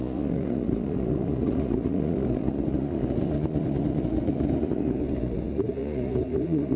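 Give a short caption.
2010 Arctic Cat Crossfire 800 snowmobile's two-stroke twin engine running as the sled is ridden over grass, revving up and falling back again several times.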